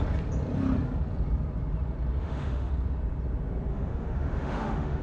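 Steady low rumble of a car driving on asphalt, heard from inside the cabin, with the whoosh of a large truck passing close alongside at the start and further swishes of passing vehicles, the clearest about four and a half seconds in.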